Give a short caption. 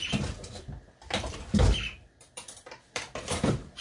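Irregular knocks and clatter of kitchen cupboard doors and drawers being opened and rummaged through.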